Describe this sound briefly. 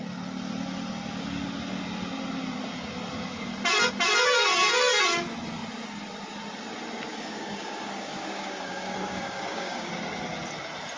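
A Tata dump truck's diesel engine runs steadily as the truck creeps around the bend.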